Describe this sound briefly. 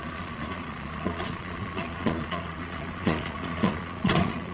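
A few light clicks of plastic toys set down.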